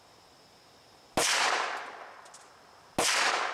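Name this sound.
pistol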